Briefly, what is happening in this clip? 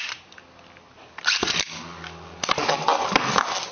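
Clicks and knocks of hard plastic and metal Beyblade parts being handled and fitted.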